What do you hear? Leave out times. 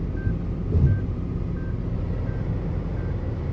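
Steady road and engine noise inside a car's cabin at highway speed.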